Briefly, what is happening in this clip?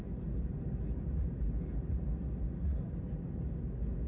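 Airbus A320 cabin noise during landing rollout and taxi: a steady, loud low rumble from the CFM56 engines and the wheels on the runway.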